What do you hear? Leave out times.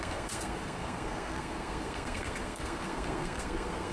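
Typing on a computer keyboard: irregular keystroke clicks, some in quick runs, over a steady background noise.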